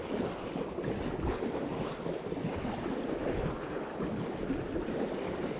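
River current rushing and splashing over stones, a steady sound with small irregular splashes.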